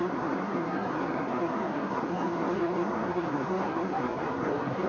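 LeBlond 31 x 108 Model NI engine lathe running under power: a steady whir of the motor and geared headstock, with a constant hum through it.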